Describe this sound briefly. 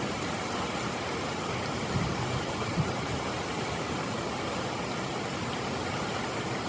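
Steady rush of water pouring over a concrete weir and churning through the rapids below it, with a few short low bumps.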